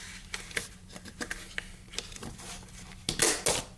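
Plastic tub lid snapping loose as it is pried off, a quick cluster of sharp clicks near the end, after light clicks and taps from handling the plastic scoop and tub.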